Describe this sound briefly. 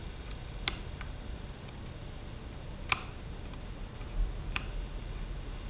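Sharp metallic clicks of a dimple pick working the pins inside a brass Mauer Elit 2 dimple-lock cylinder during picking.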